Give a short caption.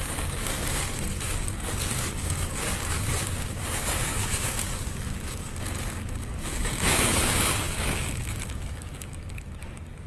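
Mother cat licking and cleaning in the cloth-lined birthing box just after a kitten's birth: continuous close rasping and rustling against fabric.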